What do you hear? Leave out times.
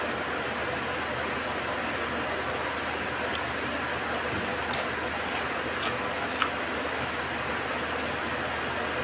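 Sparse, faint clicks and crunches of someone eating rice with crunchy tortilla chips from a spoon, over a steady background hiss.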